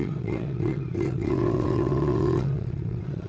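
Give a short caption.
Motorcycle engine running hard at high revs, loud and steady.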